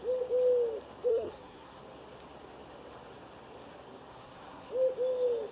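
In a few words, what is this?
dove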